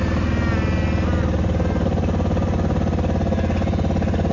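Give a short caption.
Side-by-side utility vehicle's engine running steadily at low speed, heard from on board.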